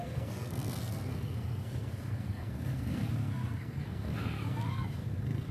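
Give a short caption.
Busy open-air produce market: scattered voices of vendors and shoppers talking over a steady low rumble.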